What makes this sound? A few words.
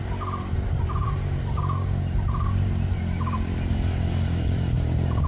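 motorcycle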